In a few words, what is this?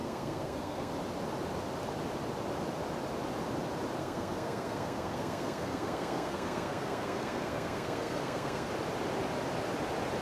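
water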